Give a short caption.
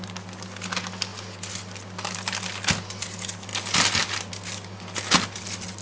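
A plastic zip-lock freezer bag being opened and foil-wrapped cubes slid into it.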